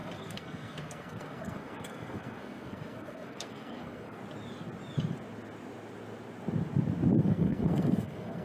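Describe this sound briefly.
Pliers working the brass fittings of a sprinkler backflow preventer as it is unscrewed and taken apart.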